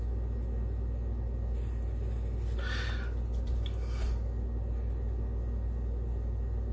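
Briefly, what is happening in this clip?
A steady low hum, with faint popping and a couple of brief hisses from a burrito tortilla being seared under a hot clothes iron pressed down on it.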